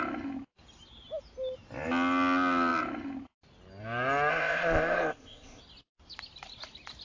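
Cows mooing: three long moos one after another, the last one lower. Near the end, a run of quick sharp taps, about four a second.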